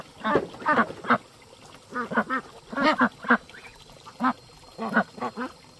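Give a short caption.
Ducks quacking.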